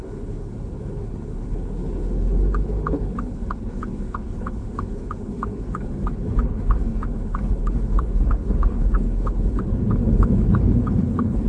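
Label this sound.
car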